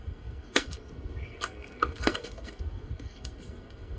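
Hard plastic clicking and knocking as a clear plastic display case is handled, with a few sharp taps, the loudest just under a second in and a quick cluster around two seconds in.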